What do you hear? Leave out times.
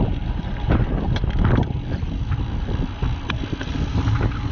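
Wind buffeting an action camera's microphone. The noise is rough and uneven.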